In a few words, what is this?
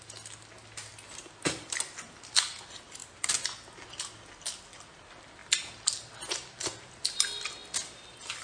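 chopsticks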